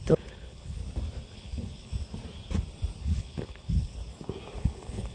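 Footsteps on a mountain path with handling noise from a hand-held phone: faint, irregular low thumps and scuffs, with a few brief clicks.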